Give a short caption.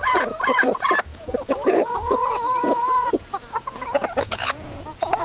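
A flock of chickens clucking and calling as they feed.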